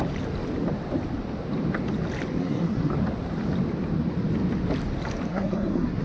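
Wind rumbling over the microphone and choppy sea water lapping against a kayak, with scattered short splashes.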